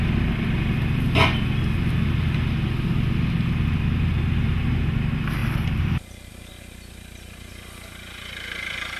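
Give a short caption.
Jeep Cherokee's 2.2-litre diesel engine running steadily as the SUV crawls through tall grass at low speed.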